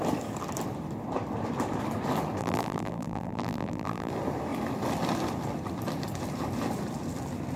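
Stray dogs eating from the ground close by, with scattered short crunches and clicks over a steady rough noise. In the second half, a plastic food bag rustles as it is carried in and emptied among them.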